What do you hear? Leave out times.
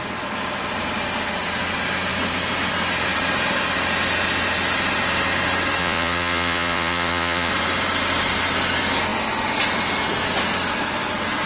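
A large hydraulic excavator's diesel engine running under load while its bucket rips through the building's metal cladding and steel framing.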